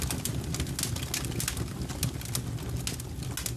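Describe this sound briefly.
Wood fire burning, its logs crackling with many irregular sharp pops and snaps over a low steady rumble.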